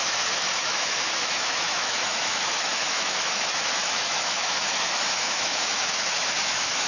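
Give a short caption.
Water spilling over the edge of a reflecting pool and sheeting down its side wall: a steady, even rush of splashing water.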